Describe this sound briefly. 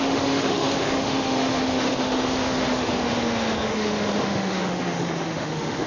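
Racing motorcycle engine at speed, heard from on board with steady wind rush: its note drops as the bike slows for a corner, climbs again in steps through upshifts, holds high down a straight.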